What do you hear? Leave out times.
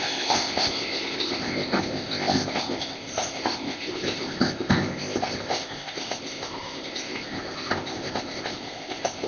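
Freight train of container flatcars passing close by at speed: a steady rumble of rolling wheels with frequent sharp clicks and clacks over the rail joints.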